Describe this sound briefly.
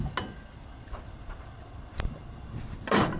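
Scattered light knocks and clicks at an uneven pace.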